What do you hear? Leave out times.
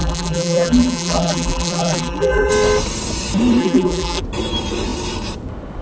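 Road and cabin noise from a car moving slowly.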